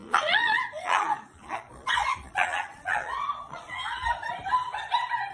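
A dog barking and yipping repeatedly in short, high-pitched calls, one after another.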